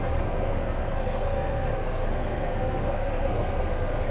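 Steady low rumble and hum of a moving public transit vehicle, heard from inside the passenger cabin.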